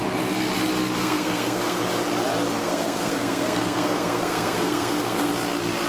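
A pack of racing dirt karts, their small Briggs & Stratton Animal four-stroke single-cylinder engines running hard, making a steady, many-layered buzzing drone as the field passes.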